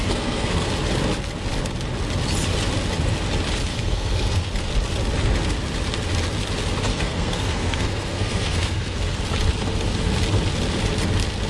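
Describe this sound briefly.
A car driving through flooded streets, heard from inside the cabin: a steady low rumble of engine and tyres with a constant hiss of water thrown up from the road and rain.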